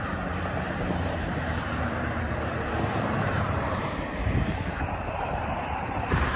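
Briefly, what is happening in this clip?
Steady roar of highway traffic, tyres and engines of passing cars and pickup trucks on wet, slushy pavement.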